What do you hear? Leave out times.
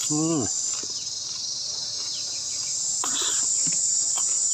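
Steady high-pitched chorus of insects chirring without a break, swelling and easing slightly, with scattered faint clicks.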